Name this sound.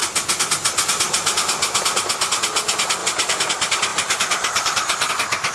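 steam locomotive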